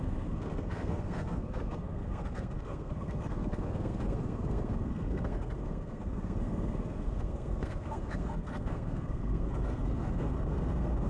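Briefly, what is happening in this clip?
Motor scooter engine running steadily with a low rumble as it rides over a rough dirt track, with frequent knocks and rattles from bumps.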